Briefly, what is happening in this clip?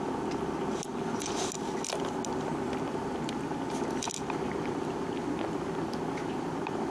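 Black cat grooming herself close to the microphone.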